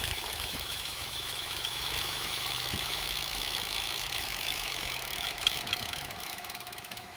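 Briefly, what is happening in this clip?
Bicycle rear hub's freewheel ratchet buzzing steadily as the bike coasts, over wind and tyre noise on the road.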